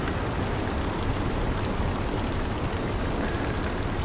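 Steady, even hiss of outdoor background noise, with no distinct sounds standing out.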